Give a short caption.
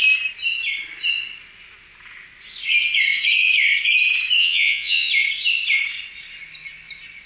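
A songbird singing.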